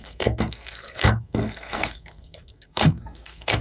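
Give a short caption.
Hands squishing, folding and kneading soft fluffy slime: irregular wet pops and crackles.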